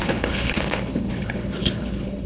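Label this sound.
card pack wrapper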